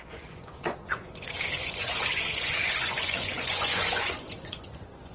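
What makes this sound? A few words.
water tap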